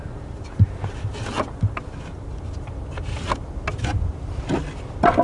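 Light taps and scrapes of a wooden pattern and a pencil on a lumber rafter board as the rafter tail is marked out, with a sharp double knock near the end.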